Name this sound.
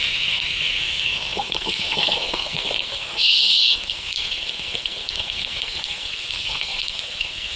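underwater ambience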